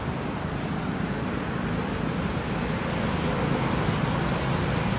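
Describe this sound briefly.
A steady high-pitched insect trill over a background hiss.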